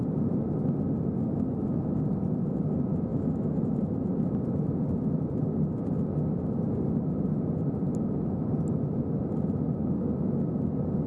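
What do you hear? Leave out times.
Airliner cabin noise over the wing of an Airbus A321 taxiing: the steady hum and rush of its CFM56-5B turbofans at low thrust, with a faint steady whine above it.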